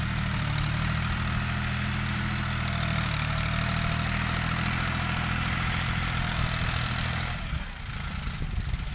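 John Deere 5045 tractor's diesel engine running steadily as it pulls a soil-pushing implement across a field, heard from a distance. About seven and a half seconds in, the even engine note breaks up into an uneven low rumble.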